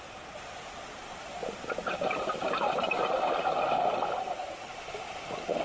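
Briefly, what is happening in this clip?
Scuba regulator exhaust bubbles heard underwater.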